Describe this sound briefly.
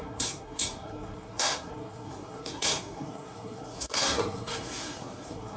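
Metal kitchen utensils (tongs and a ladle) clinking against cooking pots: five or so sharp clinks.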